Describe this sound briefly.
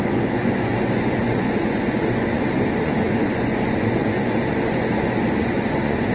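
Steady, loud machinery hum of a train standing at the station, with a constant drone that does not change.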